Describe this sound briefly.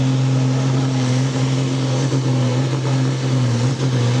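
Deutz 8006 tractor's diesel engine running under full load, held at steady high revs while it drags a weight-transfer pulling sled down the track.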